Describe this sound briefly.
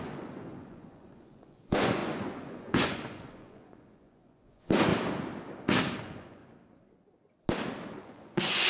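Aerial fireworks shells bursting overhead: seven sharp bangs at uneven intervals, each trailing off in a rolling echo.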